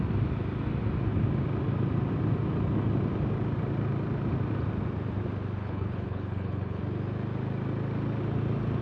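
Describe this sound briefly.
A vehicle running steadily along a road, with its engine hum under tyre and road noise.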